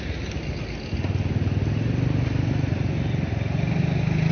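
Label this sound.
engine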